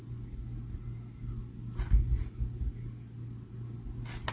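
Spectrum Noir Illustrator alcohol marker nib rubbing softly on cardstock while colouring in, over a steady low hum. There are a few soft bumps on the desk about two seconds in.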